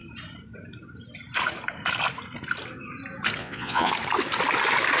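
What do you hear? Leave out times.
Pond water dripping and splashing as a fishing net full of fish is hauled up at the bank.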